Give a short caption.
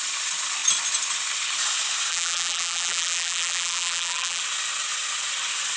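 Marinated chicken frying in hot oil in a stainless steel pot, a steady sizzle.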